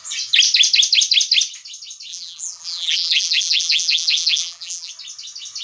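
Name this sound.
prinia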